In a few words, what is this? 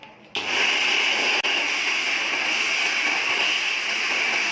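hot-air brush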